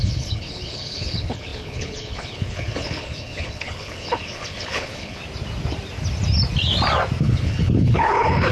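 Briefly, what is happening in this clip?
Chickens clucking as they feed.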